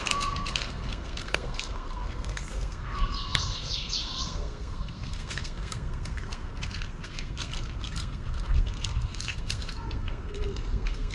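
Cats crunching dry kibble, an irregular run of small crisp clicks. A bird chirps a quick series of high sweeping notes about two and a half to four seconds in.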